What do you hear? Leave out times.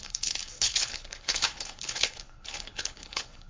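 Foil wrapper of a hockey card pack being torn open and handled, making a run of quick crackles and rustles.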